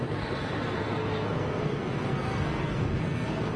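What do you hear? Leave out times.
Busy road traffic: diesel container lorries running as they pass, with motorbikes and a few short horn toots.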